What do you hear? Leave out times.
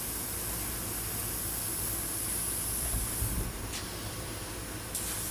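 Harbor Freight double-action, suction-feed airbrush spraying paint.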